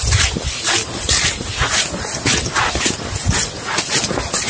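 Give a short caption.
Footsteps on a dirt road, walking at a steady pace.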